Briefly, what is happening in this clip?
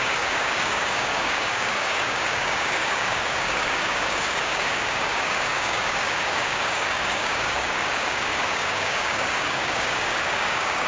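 Steady rain falling on a grassy garden, leaves and puddles: an even, unbroken hiss.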